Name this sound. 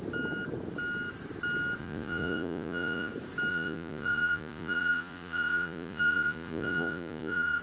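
reversing alarm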